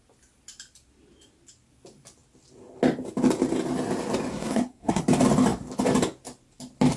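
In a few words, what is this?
box cutting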